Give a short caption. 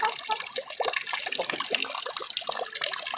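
Running water trickling and splashing steadily, with many small crackles of moving water.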